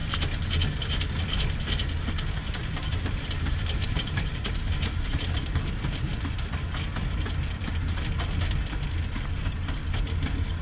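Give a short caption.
Miniature steam locomotive running along its track: a steady low rumble of wheels and motion.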